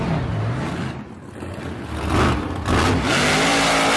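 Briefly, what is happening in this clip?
An RC monster truck's motor revving.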